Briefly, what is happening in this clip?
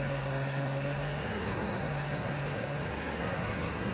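Compact farm tractor's diesel engine running steadily at an even speed while hauling a loaded rice trailer through a flooded paddy.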